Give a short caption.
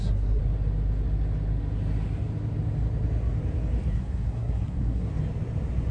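Diesel engine of a FAW JH6 tractor truck running steadily while driving, heard from inside the cab, with road noise.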